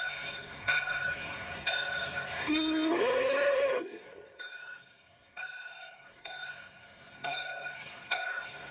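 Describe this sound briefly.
Steam locomotive's chime whistle sounding four blasts, long, long, short, long: the grade-crossing signal as the train approaches a road crossing. Each blast slides up in pitch as it opens, and a bell rings steadily underneath throughout.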